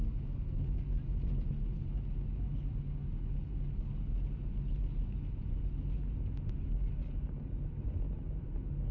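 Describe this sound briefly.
Cabin noise of a Boeing 737-800 rolling out after landing, heard from a window seat over the wing: a loud rumble of engines and wheels.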